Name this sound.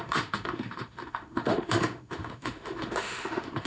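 plastic toys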